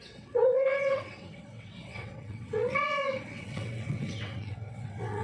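Male domestic cat in heat meowing three times, about two seconds apart, each a loud drawn-out call that rises then holds. The calls are mating calls to a female.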